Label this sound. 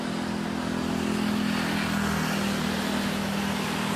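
engine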